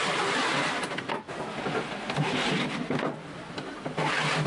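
A wooden fold-out table board sliding out of a wooden box frame: wood scraping on wood, with two sharp knocks, about a second in and again past three seconds.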